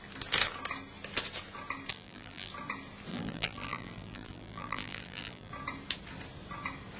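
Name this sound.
clock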